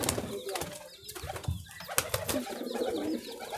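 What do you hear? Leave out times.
A flock of domestic pigeons (Madrasi and Giribaj breeds) cooing, with wing flaps in among the calls.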